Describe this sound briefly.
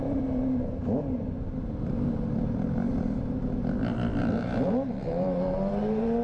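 Yamaha R6 599 cc inline-four engine breathing through an Austin Racing exhaust, heard from the rider's seat on the move.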